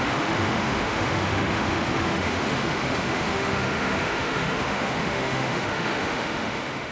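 Siemens Desiro electric train running away along the elevated track: a steady rushing rail noise with faint high whines, fading out near the end.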